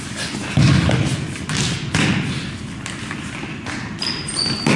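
Futsal ball being kicked on a gym floor, with a hard thump about a second in and softer thumps near two seconds and just before the end, each dying away in the hall's echo. Short high sneaker squeaks come from the players' shoes on the floor around four seconds in.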